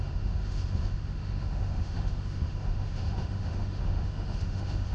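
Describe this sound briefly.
Engine of an outrigger bangka running steadily while the boat is under way: a low drone over a steady rushing hiss.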